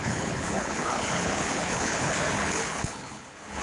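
Indistinct chatter of many voices in a large sports hall, with one sharp click about three seconds in.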